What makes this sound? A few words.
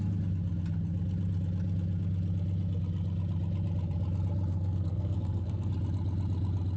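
car exhaust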